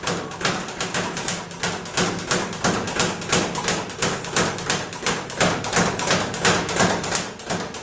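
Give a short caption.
Speed bag being punched in a fast, steady rhythm.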